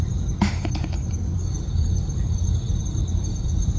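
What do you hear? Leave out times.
Insects chirring steadily in two thin, high tones over a low background rumble.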